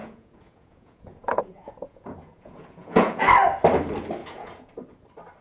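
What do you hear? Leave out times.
Scattered knocks and bangs of a large plastic toy being handled against a table, with brief children's voices.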